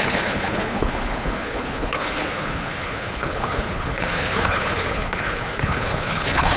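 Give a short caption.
Hockey skate blades scraping and carving the ice, with frequent knocks of a stick and puck on the ice.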